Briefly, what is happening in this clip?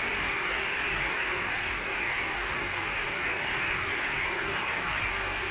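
Large commercial front-loading washing machines running: a steady, even noise with a couple of faint steady tones in it.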